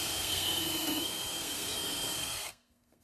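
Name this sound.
cordless drill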